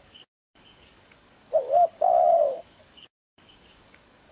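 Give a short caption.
Spotted dove cooing: a short phrase of two or three coos repeated over and over.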